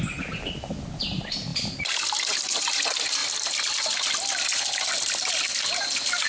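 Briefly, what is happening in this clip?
Water trickling.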